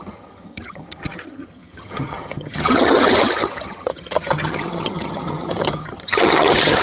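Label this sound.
water splash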